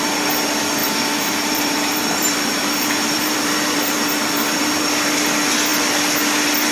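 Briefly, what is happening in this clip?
Automatic pickle jar filling machine and its jar conveyor running: a loud, steady mechanical whir with a constant hum.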